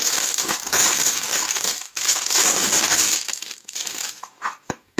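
Clear plastic shrink-wrap film being pulled off a plastic storage case, crinkling and crackling loudly for about three and a half seconds, then dying down to a few light knocks near the end.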